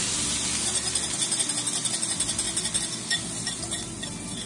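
Beaten eggs poured into a hot pan of sausage and vegetables frying in olive oil, sizzling, with a rapid crackling pulse for the first few seconds that eases off toward the end.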